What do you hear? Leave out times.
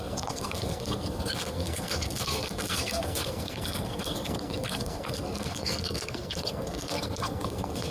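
A corgi chewing and biting its food, with many sharp, irregular crunching and smacking clicks throughout.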